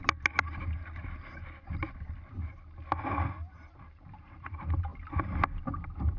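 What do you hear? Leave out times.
Water lapping and splashing against the hull of a small Sunfish sailboat under way, with a low rumble of wind buffeting the deck-mounted camera's microphone. The level rises and falls unevenly.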